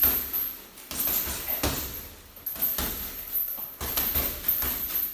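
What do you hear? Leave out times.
Gloved punches landing on a hanging heavy punching bag in short combinations of two or three, a thud with each blow.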